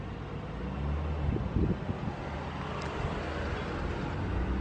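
A steady low outdoor rumble with a hiss that swells a little about three seconds in.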